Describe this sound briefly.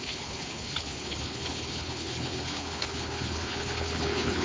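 Dosa batter sizzling on a hot flat iron griddle.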